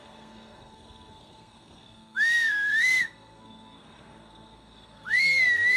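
A person whistling twice, each whistle about a second long and about three seconds apart. Each one rises sharply, holds, then lifts again just before it stops.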